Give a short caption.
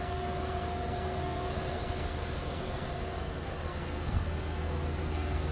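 Steady low hum and whine of running industrial machinery.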